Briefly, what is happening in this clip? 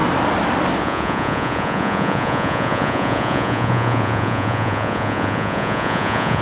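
Steady city street traffic noise.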